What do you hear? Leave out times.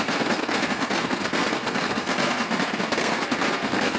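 Pyrotechnics crackling: a loud, dense, unbroken run of rapid sharp pops.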